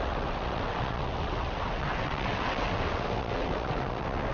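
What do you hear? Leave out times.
Small surf breaking and washing up a flat sandy beach in slow surges, with wind rumbling steadily on the microphone.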